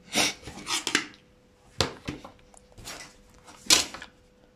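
A plastic set square being handled on drawing paper. A few short scrapes come in the first second, then sharp taps about two and four seconds in as it is set down and lined up.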